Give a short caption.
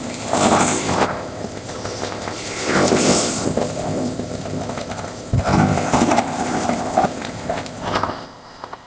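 Mountain bikes ridden past on a rocky dirt forest trail, several loud rushing passes of tyres over dirt and stones. Later, fainter clicks and rattles of a bike on the trail.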